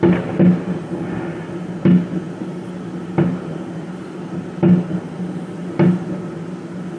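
Distant aerial fireworks going off, heard muffled from inside a hotel room: six dull thumps at uneven intervals over a steady low hum of room tone.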